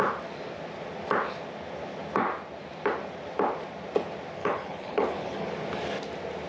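Chef's knife chopping soaked mushrooms on a plastic cutting board: about eight sharp knocks, one every half second or so, stopping about five seconds in.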